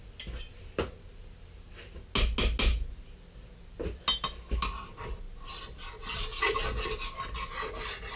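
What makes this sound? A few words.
file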